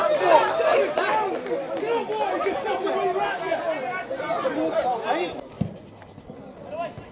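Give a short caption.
Many voices talking and calling at once, overlapping and indistinct, during a stoppage in a football match.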